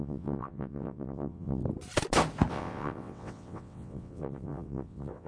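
A 6-inch firework mortar fires a maroon shell: one loud bang a little over one and a half seconds in, followed by a hiss that trails off over about a second.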